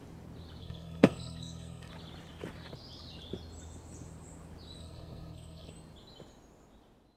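Woodland ambience with small birds chirping, a sharp crack about half a second in and a few lighter knocks, fading out near the end.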